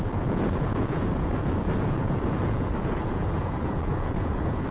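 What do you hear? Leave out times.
Wind noise on the microphone of a camera mounted on a moving 2010 Triumph Bonneville T100, over the bike's 865 cc air-cooled parallel-twin engine running at cruising speed. A loud, steady rumble with no change through the ride.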